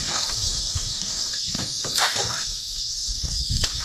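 Water splashing and sloshing as a wire crab drop net is dropped back into the water beside a small boat, with scattered knocks and thumps on the boat. A steady high insect drone runs underneath.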